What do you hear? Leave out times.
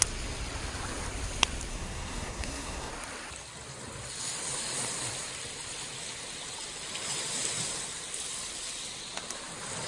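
Sea waves washing onto a sandy beach.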